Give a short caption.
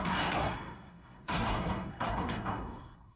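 A folding steel forklift safety cage being unfolded by hand, its frame and hinges clanking and rattling in several bursts.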